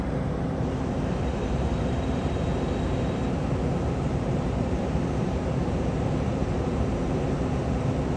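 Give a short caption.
Steady drone of heavy diesel trucks idling, with a constant low hum under an even rush of noise.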